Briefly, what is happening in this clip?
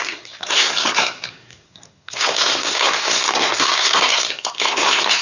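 Plastic packaging crinkling loudly as a squishy toy is unwrapped, in two long stretches.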